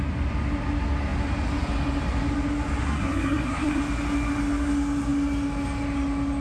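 Two BNSF diesel-electric locomotives running mid-train in a passing freight train. They give a steady engine drone with a held humming tone over a deep rumble, along with steel wheels rolling on the rails.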